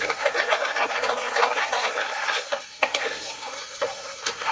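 Metal spoon stirring and scraping chopped onion and bell pepper across the bottom of a large pot, with the vegetables sizzling; the scraping works loose the browned bits left from frying chicken. The strokes come in quick runs, with a short break about three seconds in.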